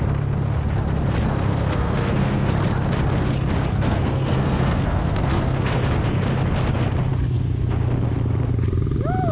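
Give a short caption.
Mahindra Mojo 300's single-cylinder engine running steadily at cruising speed under heavy wind rush over the rider's camera microphone.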